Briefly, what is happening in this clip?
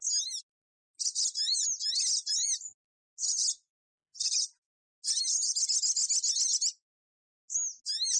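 Olive-backed sunbird (sogon) giving shrill, excited calls of the kind used as a lure.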